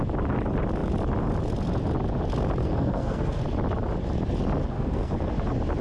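Heavy wind noise buffeting a microphone: a steady, dense rush concentrated in the low range, with no let-up.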